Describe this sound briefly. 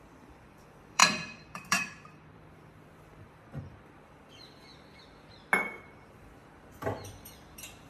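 Hard household items clinking and knocking as they are handled and set down during kitchen cleaning: about nine sharp, irregular strikes.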